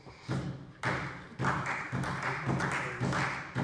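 Scattered applause from part of a parliamentary chamber, starting about a second in and heard muffled through the lectern microphone.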